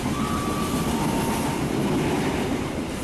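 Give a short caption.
A CC 201 diesel-electric locomotive and its train of passenger coaches passing through a station at speed without stopping.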